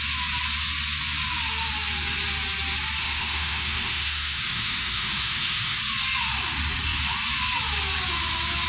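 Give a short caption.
Pneumatic chain saw running at full throttle as its chain cuts wet through a concrete block: a steady, unbroken hissing noise of exhaust air and chain grinding, with a low hum beneath.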